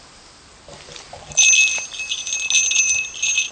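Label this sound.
bell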